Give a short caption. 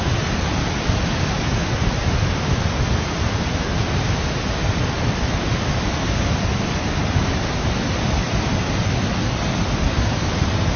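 Muddy river in flood, running over its banks as a fast torrent: a steady rush of water with no let-up.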